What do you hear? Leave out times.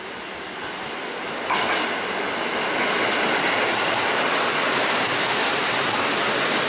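JR Central KiHa 85 series diesel multiple unit running along a station platform.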